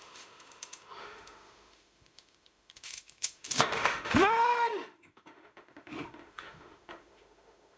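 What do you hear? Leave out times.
Light metallic clicks and taps from a Hanayama Cast Marble puzzle as its cast metal pieces and steel ball are turned and pushed in the hands.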